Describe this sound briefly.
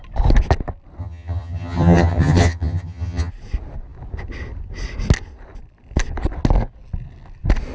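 Zip-line gear handled and hanging from the cable: steel carabiners and pulley clanking, with many sharp knocks and scrapes against the line. There are stretches of rough, low rumbling noise.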